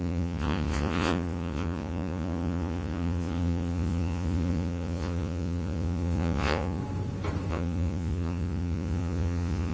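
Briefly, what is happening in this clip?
Hydraulic pump of a radio-controlled Komatsu PC360 model excavator running with a steady whine over a low hum.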